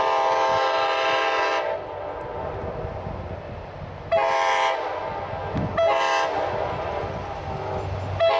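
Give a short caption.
GO Transit commuter train's horn sounding four blasts, long, short, short, long.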